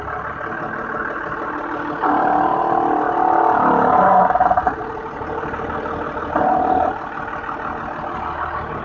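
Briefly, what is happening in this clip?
TCM forklift's engine running steadily under load while handling a stack of steel plates.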